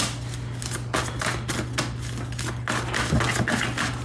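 Tarot deck being shuffled by hand: a string of irregular soft card clicks and slaps.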